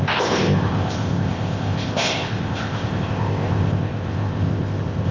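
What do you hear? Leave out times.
Whiteboard eraser and marker working on a board over a steady low room hum.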